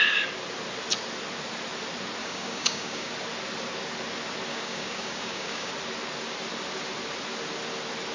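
Steady hum of a wall-mounted air conditioner in a small room. At the very start a ceramic mug with a spoon in it has just been set down on a table, and its short ringing clink fades within half a second. Two faint ticks follow, about a half and two and a half seconds in.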